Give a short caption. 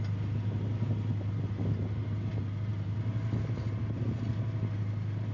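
Small petrol scooter engine running steadily under way over rough ground.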